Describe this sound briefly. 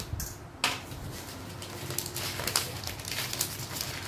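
Plastic courier bag wrapped tight over a cardboard box being picked at and torn open by hand.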